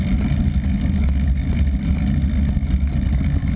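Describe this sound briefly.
Steady low rumble of a bicycle rolling along an asphalt road, tyre noise and wind, heard from a camera mounted on the bike.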